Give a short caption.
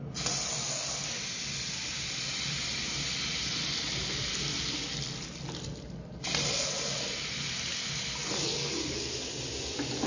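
Push-button electric hand dryer blowing steadily after a quieter stretch of rushing noise.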